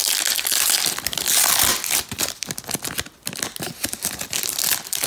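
Foil wrapper of a Panini Prizm football card pack being torn open, loud through the first two seconds, then lighter crinkling as the wrapper is pulled apart, with another loud rip near the end.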